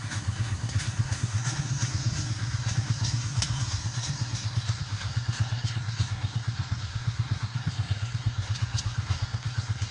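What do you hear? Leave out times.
A small engine idling steadily nearby, a low drone with a fast, even pulse.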